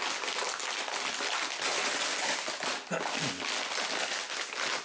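A package being opened by hand: its packaging crinkling and tearing in a dense run of sharp crackles, dying down near the end.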